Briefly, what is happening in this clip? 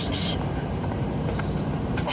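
Quick clusters of short, sharp hissing exhales from a boxer throwing punch combinations while shadowboxing, over a steady low background rumble.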